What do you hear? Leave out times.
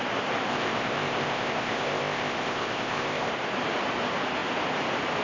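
Heavy rain pouring down steadily on garden plants and ground: a loud, even hiss with no let-up.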